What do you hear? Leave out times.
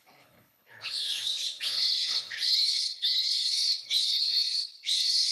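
Newborn piglet squealing.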